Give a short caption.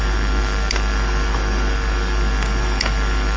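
Computer mouse clicking.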